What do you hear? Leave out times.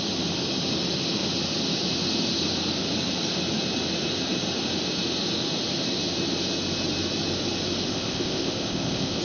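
Airliner jet engines running steadily during an Airbus pushback on the apron, a constant low rumble under a high hiss.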